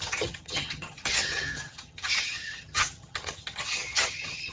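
Sweet wrapper or plastic candy packaging being handled and opened: irregular crinkling with scattered small clicks.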